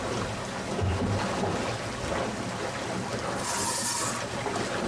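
Wind buffeting the microphone on an open boat over the wash of river water, with a low thump about a second in and a hissing gust around four seconds in.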